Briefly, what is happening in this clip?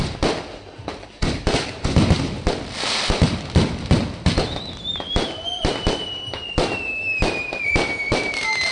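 Fireworks going off in quick succession: a dense run of bangs and crackling bursts.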